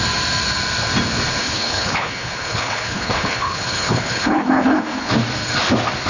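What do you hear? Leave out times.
2-8-2 Mikado steam locomotive hauling passenger coaches, with a steady hiss of escaping steam and the beat of its exhaust.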